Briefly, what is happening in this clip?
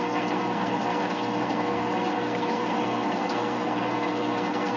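Aquarium filter running: a steady hum with water noise.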